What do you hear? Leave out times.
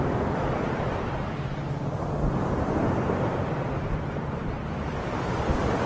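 Small waves breaking and washing up on a sandy beach.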